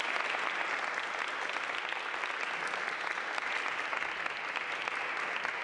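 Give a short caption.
Audience applauding steadily.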